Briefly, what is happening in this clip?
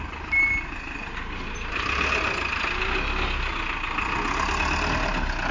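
Diesel tipper lorry engines running and pulling away.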